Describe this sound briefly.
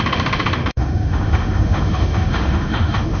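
Low, steady rumble of a cruise ship underway, its engines and hull vibration heard inside a cabin.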